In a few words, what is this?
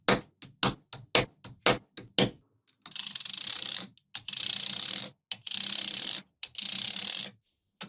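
magnetic balls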